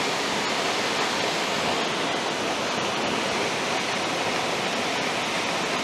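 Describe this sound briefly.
Waterfall rushing: a steady, unbroken wash of falling water with no pauses or changes.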